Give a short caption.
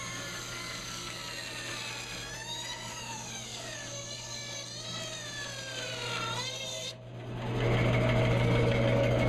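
Bandsaw running with a quarter-inch blade cutting through a block of basswood: a steady motor hum under the noise of the blade in the wood.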